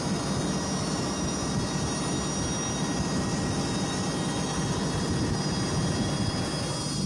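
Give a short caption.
CNC tool grinder grinding an endodontic file, its grinding wheel and spindle running with coolant pouring over the work.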